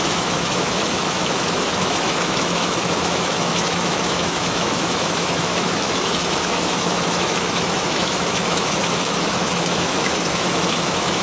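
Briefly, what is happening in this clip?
Steady rain: an even hiss of rainfall with scattered drop ticks.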